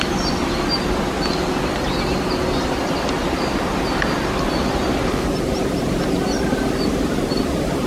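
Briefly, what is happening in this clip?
Steady low rumble of a passenger train running away along the rails.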